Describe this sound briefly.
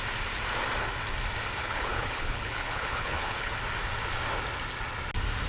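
Steady rushing and splashing of a pond aerator fountain spraying its jet into the water, with wind buffeting the microphone as a low, fluttering rumble.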